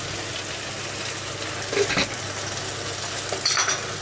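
Metal cookware clinking twice, about two seconds in and again near the end, as the lid goes onto a stainless steel soup pot, over a steady low hum.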